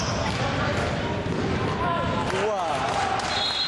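Pickup basketball game on a hardwood gym court: the ball bouncing, sneakers squeaking in a few quick chirps about two and a half seconds in, and players' feet on the wood, with voices echoing in the large hall.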